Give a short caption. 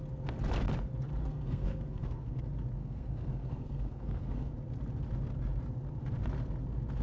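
Car driving along a rough gravel track, heard from inside the cabin.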